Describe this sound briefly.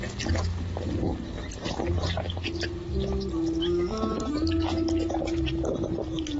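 Wet licking and smacking of a Yorkshire terrier's tongue and mouth working at a newborn puppy's amniotic sac: many small, irregular clicks and slurps as she breaks open and cleans the sac.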